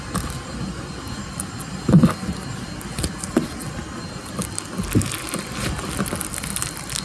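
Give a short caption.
Hands squishing, stretching and folding blue slime packed with clear beads, mixing two slimes together: a continuous run of sticky crackles, clicks and small pops, with a few louder pops now and then.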